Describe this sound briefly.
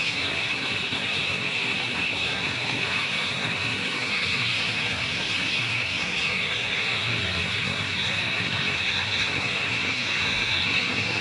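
Electric motor-driven belt sander running steadily, its sanding belt whirring as a knife handle is ground against it.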